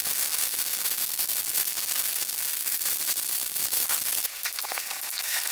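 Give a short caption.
Stick (shielded metal arc) welding on steel.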